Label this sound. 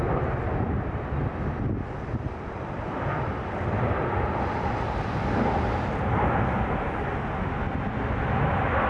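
jet airliner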